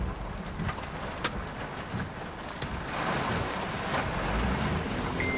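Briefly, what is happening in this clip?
Heavy rain and wind on a moving car, heard from inside the cabin over the low drone of the engine and tyres on the wet road.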